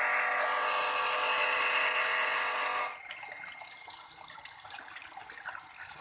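Sanyo water pump motor running loud and rough, a steady whine of many tones with a hiss over it: the sound of worn, damaged bearings. About three seconds in it cuts to the same pump running much more quietly, fitted with new bearings, with water gushing out.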